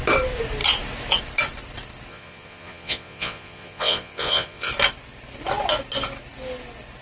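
Spoons and bowls clinking as dishes are gathered up after a meal: a louder clatter just after the start, then scattered short clinks and scrapes of a spoon against a bowl.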